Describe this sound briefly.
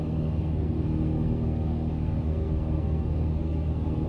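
Steady drone of a Piper PA-22 Tri-Pacer's piston engine and propeller in cruise, heard inside the cabin.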